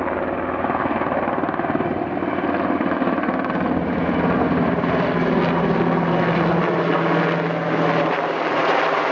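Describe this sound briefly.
UH-60 Black Hawk helicopter passing overhead.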